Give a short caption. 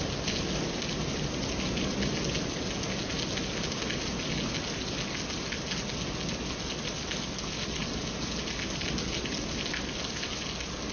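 Steady rain falling, with many small drop taps.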